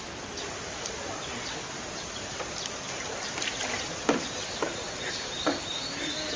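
Sun bear pawing and nosing at water in a shallow plastic tray, giving small splashes and a few sharp knocks of the tray in the second half over steady outdoor background noise.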